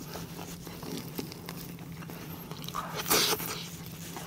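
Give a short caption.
Gloved hands tearing apart a whole fried chicken.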